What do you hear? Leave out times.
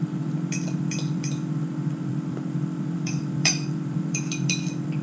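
A spoon clinking against a dish: about a dozen light, ringing clinks in short runs, as when eating from a bowl. A steady low hum runs underneath.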